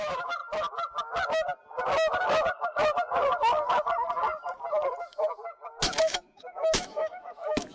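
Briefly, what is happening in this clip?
A flock of geese honking, many calls overlapping continuously.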